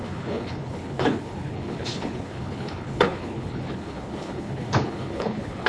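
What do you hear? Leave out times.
Toner cartridges being handled and pushed into the front of an HP Color LaserJet MFP178nw laser printer: light plastic clicks and knocks.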